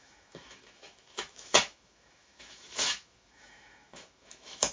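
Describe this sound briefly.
Knife scraping and cutting at packing tape on a cardboard box, with scattered rubs and knocks as the box is handled.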